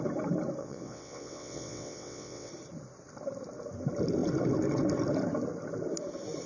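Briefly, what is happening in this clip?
Scuba diver breathing through a regulator underwater.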